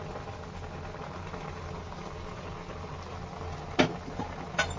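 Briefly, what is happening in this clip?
Grated carrots boiling in water in a steel pan: a steady bubbling.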